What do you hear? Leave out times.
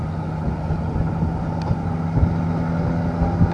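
Open-top safari jeep driving along a paved road: a steady engine drone mixed with road and wind noise.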